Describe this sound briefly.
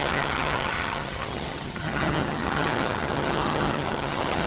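Wind rushing over the microphone of a skier's action camera during a fast descent, mixed with skis hissing and scraping on groomed snow.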